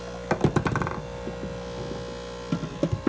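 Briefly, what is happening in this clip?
Electric juicer motor running with a steady hum, while apple pieces and the plastic pusher knock and clatter in the feed chute.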